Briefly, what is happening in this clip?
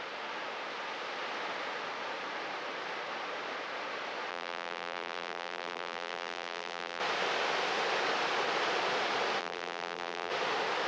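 Pacific surf breaking and washing over a rocky cobble shore.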